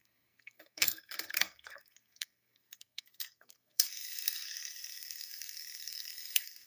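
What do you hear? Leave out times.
Small hard plastic toy-train parts clicking and clattering as they are handled and fitted together, with a few louder clatters.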